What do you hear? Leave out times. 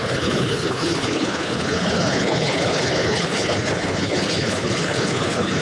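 Kartar 4000 combine harvester running up close: a steady mechanical din of engine and rattling machinery.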